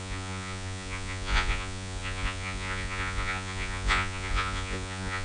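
Computer keyboard typing: a faint run of irregular key clicks, with some louder keystrokes among them.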